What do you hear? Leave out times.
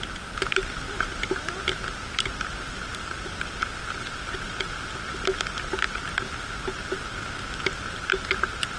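Rain: irregular sharp ticks of raindrops striking the camera's waterproof housing, mostly faint with a few much louder hits, over a faint steady hiss.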